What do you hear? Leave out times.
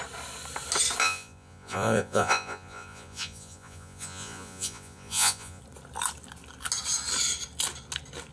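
Close-miked eating: chewing and crunchy bites, including green chili peppers, with frequent clicks of chopsticks and spoons against bowls and plastic trays.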